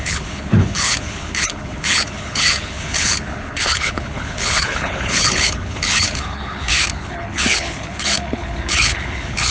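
Ratchet wrench on a long socket extension being swung back and forth to undo the oil pump bolts under a Triumph TR6 engine: short runs of ratchet clicking, about two or three a second, with one knock about half a second in.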